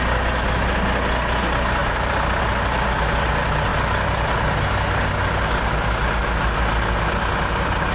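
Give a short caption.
Volvo FM prime mover's diesel engine idling steadily.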